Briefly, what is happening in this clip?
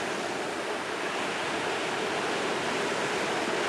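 Ocean surf.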